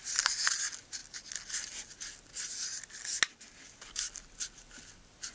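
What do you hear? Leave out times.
Hands working blue tape and paper: scattered crinkling, rustling and small ticks as the tape is wrapped round a screw shank and a paper cone is rolled onto it to form a blowgun dart's flight.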